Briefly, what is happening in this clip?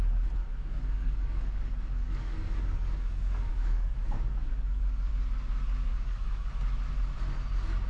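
Moving truck's engine and road noise heard from inside the cab as it drives: a steady low rumble.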